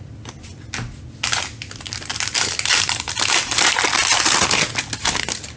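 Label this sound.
card pack wrapper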